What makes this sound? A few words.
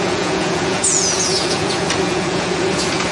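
packing machine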